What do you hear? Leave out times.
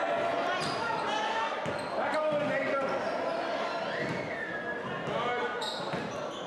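Basketball game sounds in a large gym: the ball bouncing on the hardwood-style court while players and people on the sideline shout and call out over each other.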